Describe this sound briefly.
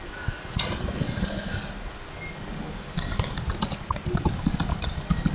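Typing on a computer keyboard: a few scattered clicks.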